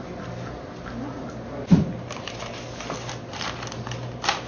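Metal spoon working shredded chicken filling in a glass baking dish: soft scraping with a scattering of light clicks and taps, and one louder knock about two seconds in.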